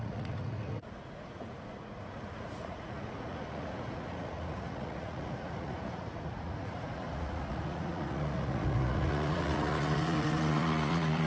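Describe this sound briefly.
Road traffic.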